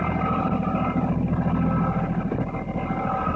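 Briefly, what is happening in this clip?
Compact tractor's engine running steadily at low revs.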